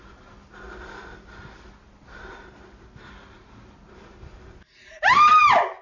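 Slow, heavy breathing, one breath about every second and a half. Near the end comes a loud, high scream that rises and then falls in pitch and cuts off abruptly.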